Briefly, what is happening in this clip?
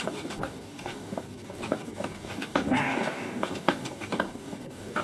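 Scattered small clicks and taps of hands handling fittings on a moped engine and pressing a small plastic plug into place.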